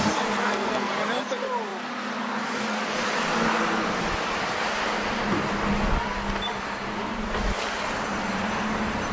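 A city bus's engine running as it pulls in to the stop and idles while passengers board, over steady street traffic, with people's voices mixed in.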